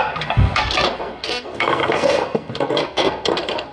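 Irregular metallic clinks and knocks of hand tools and a loosened bolt against the underside of a truck, with a dull low thump just under half a second in.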